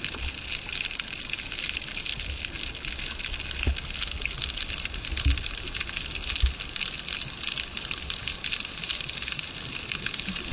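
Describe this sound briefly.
Underwater ambience heard through an action camera's waterproof housing: a steady hiss of water with many scattered sharp clicks and a few low thumps.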